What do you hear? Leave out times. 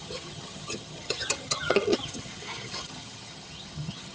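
Chopped bottle gourd leaves and green chillies sizzling as they fry in an aluminium kadai, stirred with a metal spatula that clicks and scrapes against the pan.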